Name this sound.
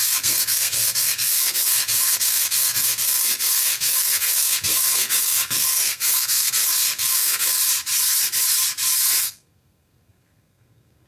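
sanding block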